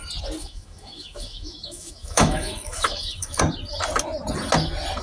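Birds chirping in the background, broken by four sharp clicks or knocks in the second half.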